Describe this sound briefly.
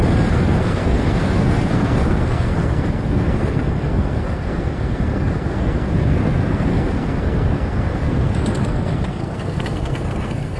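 Wind rushing over the microphone of a moving scooter: a steady, loud low rumble of wind and road noise.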